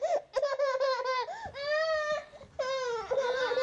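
Toddler laughing while being tickled: a run of high-pitched laughs, several of them long and drawn out.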